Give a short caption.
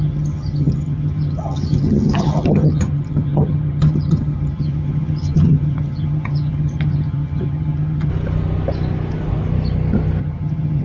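Handling noise as the camera is picked up: knocks and rubbing.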